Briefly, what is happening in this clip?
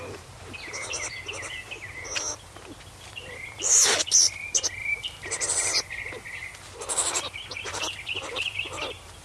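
A skunk chirping and twittering.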